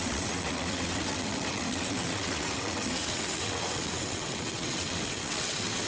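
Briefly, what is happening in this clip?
Container wagons of a freight train rolling past at speed: a loud, steady noise of steel wheels on rail.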